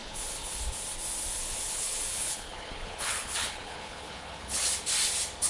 Lodz, Kilinskiego, EC1, Łódź Fabryczna
17 November 2011